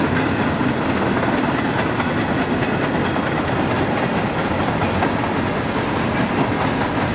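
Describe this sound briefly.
Covered hopper cars of a long freight grain train rolling past at speed: a steady, loud run of steel wheels on the rails.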